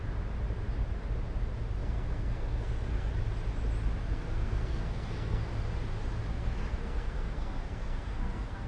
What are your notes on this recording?
A 20 minute meditation in Forbury Gardens overlooking the bandstand and Abbey Gateway. Construction work and the Inner Distribution Road behind dominate the soundscape and generate a lot of low-frequency rumble. This is punctuated with a light breeze blowing through the trees, pigeon calls, young children exploring the park with their carers and the chat of workers from the surrounding offices walking past. Recorded using a spaced pair of Sennheiser 8020s on a SD MixPre 6.